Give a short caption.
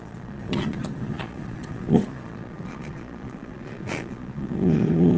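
Dog grumbling and huffing under its breath at people passing outside the window, a low warning growl rather than full barking.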